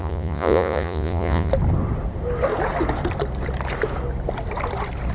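Magnet fishing magnet and its catch being hauled up out of canal water on a rope: faint, irregular splashing and sloshing with small clicks.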